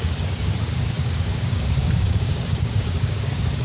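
An insect, cricket-like, calling in short high trills about half a second long, repeating roughly every second and a bit, four times. A loud, uneven low rumble runs underneath.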